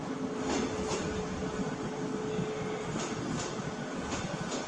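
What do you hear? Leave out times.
Taiwan Railways EMU600-series electric multiple unit pulling slowly into a station.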